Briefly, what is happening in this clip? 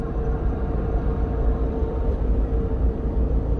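Steady low rumble with a faint constant hum, heard from inside a parked car.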